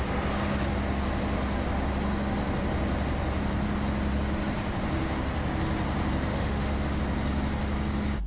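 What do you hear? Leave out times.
Kenworth K200 cabover truck's Cummins diesel engine pulling along the road, with tyre and road noise.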